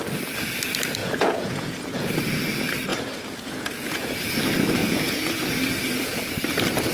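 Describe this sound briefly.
YT Jeffsy 27 mountain bike rolling over dirt singletrack: tyre noise with the rear hub's freewheel ratchet buzzing while coasting. Scattered sharp knocks and rattles of the bike over bumps.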